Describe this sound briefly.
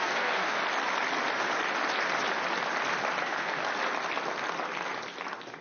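Snooker audience applauding.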